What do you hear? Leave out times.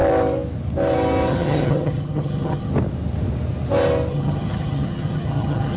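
Air horn of an approaching BNSF diesel freight locomotive sounding five blasts.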